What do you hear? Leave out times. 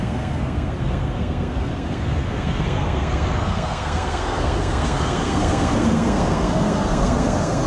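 Boeing 737 jet airliner on final approach.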